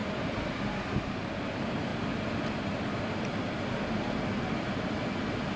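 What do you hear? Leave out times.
Steady hum and hiss heard in the cab of a 2020 Toyota Tacoma while all four tires are aired down together through an onboard air manifold.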